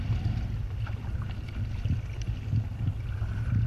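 Kayak paddle strokes, with sea water splashing and lapping against the hull of a sit-on-top kayak, over a steady low rumble.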